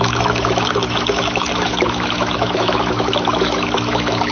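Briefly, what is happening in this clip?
Aquarium water trickling over a steady low pump hum.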